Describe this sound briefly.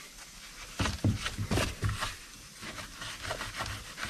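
A rag wiping down a Husqvarna chainsaw by hand.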